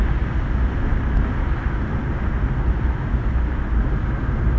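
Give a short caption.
Steady rumbling road and wind noise heard from inside a Quest velomobile's enclosed shell as it rolls along a wet road.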